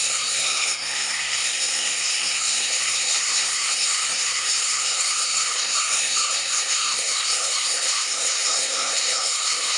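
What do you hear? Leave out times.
Corded angle grinder with an abrasive disc grinding the steel blade of a bowie knife: a steady high motor whine over the hiss of the disc on steel.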